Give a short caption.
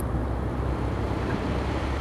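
Heavy diesel trucks running up a steep grade with other road traffic going past.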